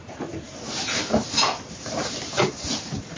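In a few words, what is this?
pouring water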